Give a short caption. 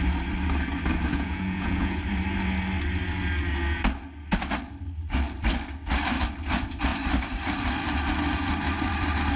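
A 1-litre junior stock car's small engine running hard, heard from inside its stripped-out cabin along with road noise.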